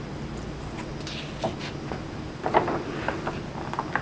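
A paper catalogue page being turned by hand and pressed flat: a string of short paper rustles and crinkles, loudest about two and a half seconds in.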